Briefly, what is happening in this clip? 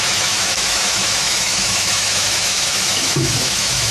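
Stir-fried noodles and vegetables sizzling steadily in an aluminium pot over a high gas flame, just after soy sauce has been poured in.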